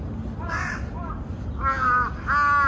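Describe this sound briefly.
A crow cawing: a few faint caws.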